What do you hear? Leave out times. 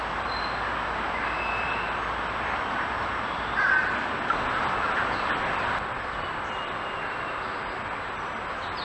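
Steady background din of the surrounding development in summer woods.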